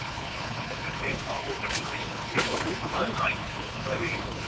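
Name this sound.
engine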